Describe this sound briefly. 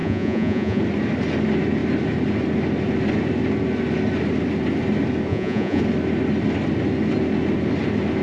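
John Deere self-propelled swather running steadily, its diesel engine giving a constant hum with a light irregular clatter from the machine.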